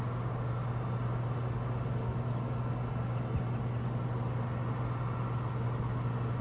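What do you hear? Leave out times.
Steady low roar of an Airbus A319 airliner's jet engines on final approach, mixed with wind on the microphone.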